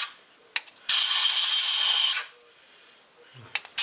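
Compressed-air blow gun blasting dirt out of the cylinder-head bolt holes of an engine block, in short bursts of loud hiss. One burst ends just after the start, one lasts about a second and a half from about a second in, and another begins near the end. Short clicks come in the gaps between bursts.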